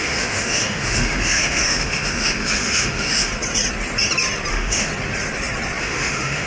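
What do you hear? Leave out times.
A large flock of birds calling as it flies overhead.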